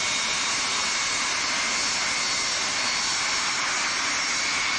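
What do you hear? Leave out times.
Boeing 707's four Pratt & Whitney JT3D turbofan engines running steadily as the jet taxis and turns on the runway. Their sound is a loud, even rush with a high whine held at a constant pitch.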